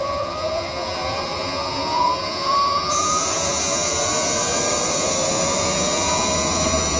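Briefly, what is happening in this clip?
Honda Insight i-MMD electric drive motor and inverter whining while the car accelerates from a standstill on electric power alone. Several whine tones rise steadily in pitch with speed.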